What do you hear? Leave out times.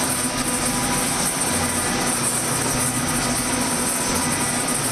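Smith & Mills metal shaper running while machining an aluminium workpiece, a steady mechanical hum with a hiss over it.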